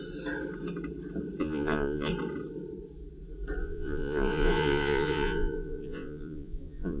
Šv. Stepono g., Vilnius, Lithuania - Construction site wire fence
Dual contact microphone recording of a construction fence. Dynamic sounds - footsteps and cars resonating through the wires, as well as sudden gushes of wind rattling the fence. Recorded using ZOOM H5.